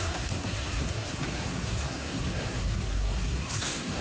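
Brush dabbing gel onto linen fabric: soft, scratchy strokes over a low rumble, with one brief, louder rustle just before the end.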